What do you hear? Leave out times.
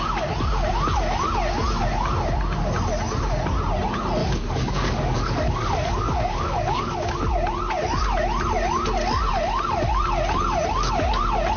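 Police car siren in a fast yelp.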